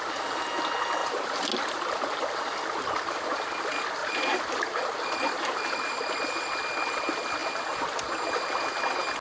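Creek water running steadily, with one sharp click about two seconds in; the sound cuts off abruptly just before the end.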